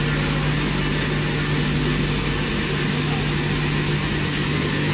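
Plastic granulating line running: the extruder and its drive give a steady mechanical drone, with a constant low hum and an even hiss over it.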